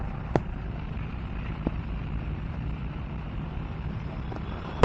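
Steady low outdoor rumble with two sharp knocks, a light one about half a second in and a louder one near the end.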